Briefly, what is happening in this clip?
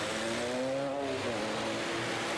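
Steady, loud road traffic at a busy junction: buses and vans driving past.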